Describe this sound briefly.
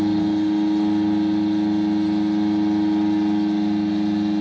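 Live doom metal band's distorted electric guitars and bass holding a loud droning chord.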